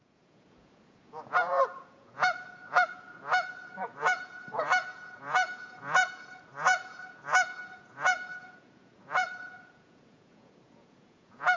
Soundscapes > Nature
Argumentative Canada Geese, Spring Nesting in Western Alberta. April 4, 2025
Recorded April 4, 2025 1130 MDT at Beaver Flats Ponds west of Bragg Creek Alberta. About five pairs of newly returned Canada Geese attempt to establish and protect potential nesting area. 15° C, sunny, low winds. Recorded with Rode NTG5 supercardoid shotgun microphone in Movo blimp on pole, deadcat wind protection. Spectral denoise in Izotope RX10 was used to remove sound of water leaking over nearby beaver dam. Normalization, content cuts, and fades in/out. Thankyou!
geese, goose, honk, honking, nesting